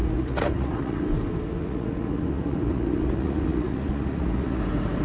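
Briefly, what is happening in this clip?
Steady road and engine noise heard from inside a moving car.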